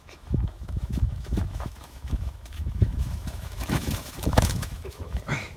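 Footsteps running over grass in an irregular series of thuds, with clothing and handling noise on the microphone.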